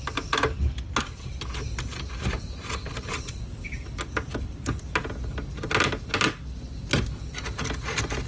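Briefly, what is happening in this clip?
Irregular sharp clicks and taps of a screwdriver and small parts against a Toshiba laptop's plastic case and metal frame as it is taken apart, over a low steady hum.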